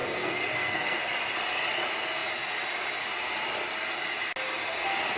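Electric hand mixer switching on and running steadily in chocolate cake batter, a whirring motor with a high whine that spins up at the start.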